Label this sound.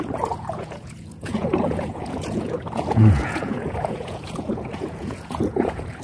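kayak paddle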